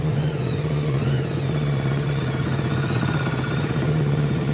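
Air-cooled Honda 750cc engine of a cross kart running at a steady, even speed as the kart drives along, heard close up from on board.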